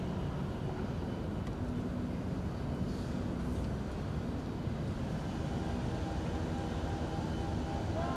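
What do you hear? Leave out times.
Open-air ambience at a football pitch.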